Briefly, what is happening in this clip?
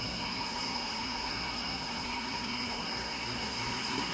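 Emco Maximat V10 metal lathe running at 315 RPM while its tool takes a 20-thousandths cut along a turning bar.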